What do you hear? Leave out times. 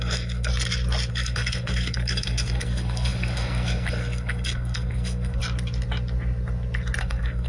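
A grey cat crunching dry kibble: a long run of small, irregular crunches, over a steady low hum.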